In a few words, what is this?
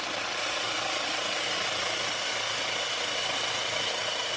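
water pump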